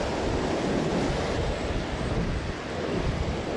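Wind buffeting the microphone over the steady rush of ocean surf breaking on the beach.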